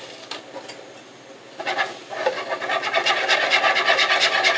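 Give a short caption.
Wire whisk beating flour into milk for pancake batter in a bowl.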